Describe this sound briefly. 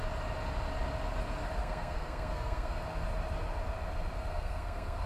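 A Class 66 diesel locomotive approaching slowly, its two-stroke EMD V12 engine giving a steady low rumble with a whine that slowly falls in pitch.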